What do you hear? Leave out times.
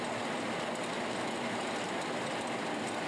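CS-1 all-metal gyratory sifter running, its screen deck gyrating with coffee beans riding and rattling on top of the screen while the flour passes through. A steady, dense rattle.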